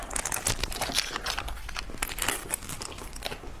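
Plastic seasoning sachets for instant fire noodles crinkling and crackling in the hands as they are torn open and squeezed out over the noodles, in many quick irregular crackles.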